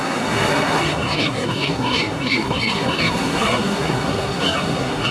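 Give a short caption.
Steady rush of sea surf with birds calling over it.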